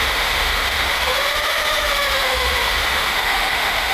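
Cordless drill running steadily, spinning a spool on a socket adapter as braided fishing line winds onto it; a faint whine in the motor rises and falls slightly around the middle.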